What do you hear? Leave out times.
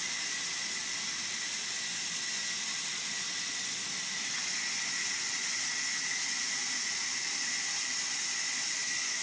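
Sawmill band saw running steadily as a log is fed through it, the blade ripping lengthwise through the wood with a constant whine and hiss.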